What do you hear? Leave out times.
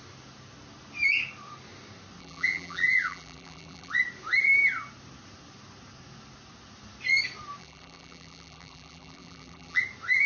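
Pet cockatiel whistling: short clear whistled notes, several in quick pairs that rise and fall in pitch.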